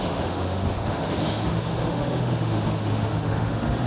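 Wind rushing over the microphone and road noise from an electric moped riding in traffic, with a steady low hum joining about a second in.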